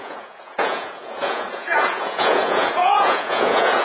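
Wrestlers' bodies and feet thudding on a wrestling ring's canvas several times, mixed with indistinct voices calling out.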